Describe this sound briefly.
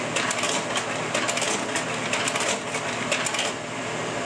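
Kodak Carousel 4400 slide projector running, its fan giving a steady whir. Over it the slide-change mechanism clacks repeatedly as the tray is stepped from slide to slide.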